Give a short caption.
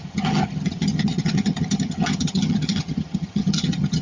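Square steel tubes handled on a hardboard work surface: light metal clicks and knocks.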